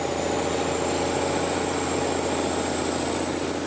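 Engine of heavy logging machinery running steadily, with a faint thin high whine above it.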